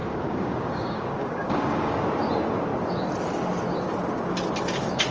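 Steady background noise with faint, short, high bird chirps repeating every half second or so, and two sharp clicks near the end.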